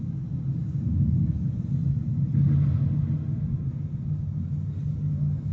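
Low, steady rumble of city traffic, with a vehicle passing about two and a half seconds in.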